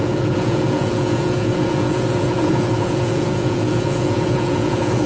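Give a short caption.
Lathe running at a steady speed, its motor giving a steady hum with several constant tones over a light hiss, as a resin pen blank spins against sandpaper on a foam pad.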